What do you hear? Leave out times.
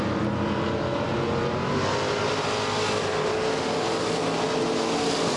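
Several dirt-track race cars running together at racing speed, their engines' pitch rising and falling as they go around the oval.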